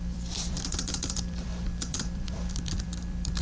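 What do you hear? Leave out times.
Computer keyboard typing in short bursts of keystrokes.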